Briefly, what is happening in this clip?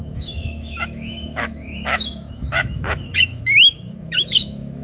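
Javan myna singing.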